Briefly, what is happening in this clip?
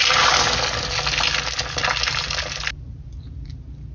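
An egg dropping into a hot frying pan and sizzling.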